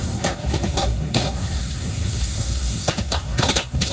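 Steel ladle scraping and clanking against a wok as rice and egg are stir-fried over a gas wok burner, with steady sizzling and the low rush of the burner underneath. A few single clanks, then a quick run of clanks near the end as the wok is tossed.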